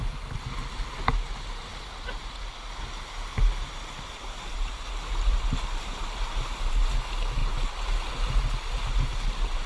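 Creek water running with a steady rushing and gurgling, broken by irregular low thumps, the loudest about three seconds in and near the end.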